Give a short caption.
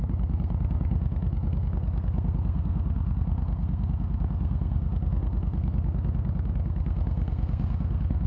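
Honda VTX 1300C V-twin engine: it runs with wind rush as the bike rolls along and slows.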